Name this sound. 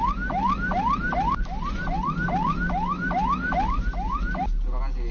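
siren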